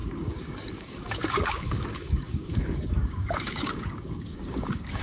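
Muddy water trickling and sloshing with a few soft splashes, as bare hands work water through a flooded eel burrow in the mud.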